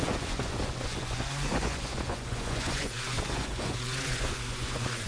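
Yuneec Typhoon G quadcopter's electric motors and propellers running with a steady low hum, picked up by the GoPro mounted on the drone, with rotor wash buffeting the microphone.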